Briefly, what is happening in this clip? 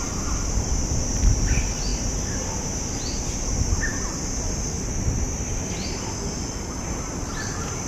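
Steady high-pitched insect drone.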